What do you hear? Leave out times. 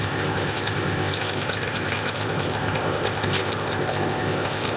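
Spatula stirring thick ground-beef sloppy joe mixture in a skillet, with small wet ticks over a steady low hum.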